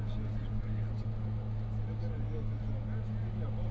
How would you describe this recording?
Binaural recording of a ride with M1 line from Petralona to Monastiraki. Recorded with Soundman OKM + Sony D100